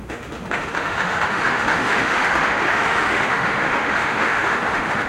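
Audience applauding. The applause starts about half a second in, holds steady, and dies away near the end.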